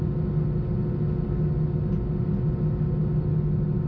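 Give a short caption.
Steady cabin drone of an Airbus A319 standing on the apron, heard from inside the cabin: a loud, even low hum with a steady tone above it.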